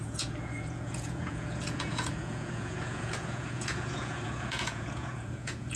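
Spoon and fork clinking and scraping on a ceramic plate of rice, a scattering of light clicks throughout, over a steady low hum.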